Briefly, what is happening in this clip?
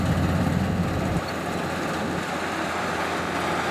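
Kubota DC-105X combine harvester running under load as it cuts and threshes rice: a steady diesel engine drone with the whir of the threshing machinery.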